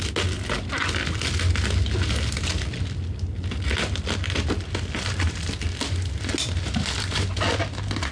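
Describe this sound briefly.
Plastic bubble wrap crinkling and crackling as hands pull it off a small cardboard box, a dense irregular crackle with a few brief pauses.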